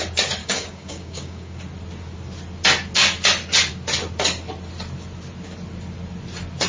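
Tarot cards being handled by hand: a series of sharp, irregular clicks and taps, a few near the start, a louder run of about eight from about two and a half to four and a half seconds in, and two or three more near the end.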